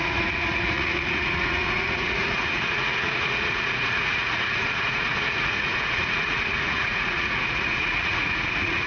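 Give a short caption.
Sport motorcycle engine at speed, its pitch rising and falling as the rider opens and closes the throttle.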